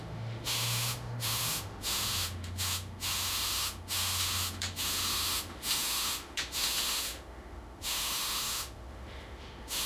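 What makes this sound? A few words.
spray can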